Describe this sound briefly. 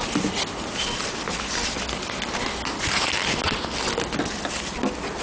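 Handling noise from a piece of cloth and a sewing machine.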